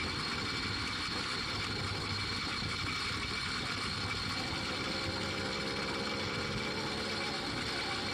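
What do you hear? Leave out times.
80cc two-stroke motorized-bicycle engine running steadily while the bike is ridden.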